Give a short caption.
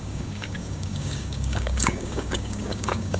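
Close-up chewing, lip smacks and wet mouth clicks of a person eating baked chicken wings and licking her fingers.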